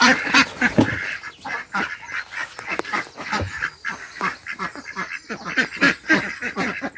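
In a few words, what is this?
duck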